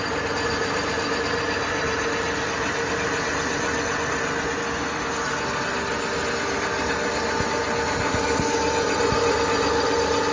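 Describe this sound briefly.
Small lathe line boring: a boring bar turning in a bore and cutting metal, a steady machine drone with a hum and a thin high whine.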